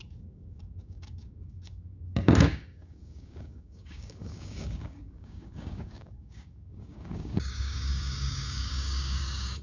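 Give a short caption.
Scissors snipping through fabric in a series of small cuts.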